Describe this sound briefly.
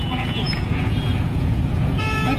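Busy street noise.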